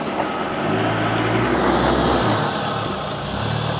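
Ford Ranger's 3.2 turbo-diesel, in four low, running at low revs while crawling up a rocky hill. Its low note swells and eases a couple of times as the driver feeds the throttle.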